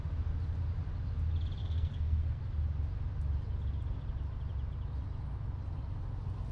all the mornings of the ... - apr 5 2013 fri